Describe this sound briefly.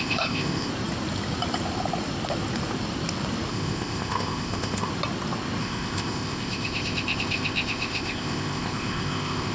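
Mead being poured from a glass bottle into a stainless steel cup.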